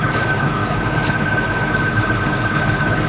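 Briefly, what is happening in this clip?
Airport Skytrain people-mover, heard from inside the car, running slowly into its station: a steady two-note electric whine over a low rumble, with a few faint ticks.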